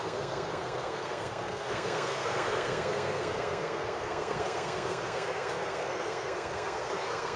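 Ocean surf breaking and washing ashore, a steady rushing noise that swells a little about two seconds in.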